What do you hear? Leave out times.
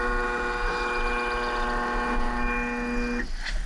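Jet boat's outboard motor running at one steady pitch.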